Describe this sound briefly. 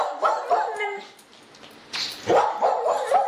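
A dog barking and yipping in short, irregular bursts.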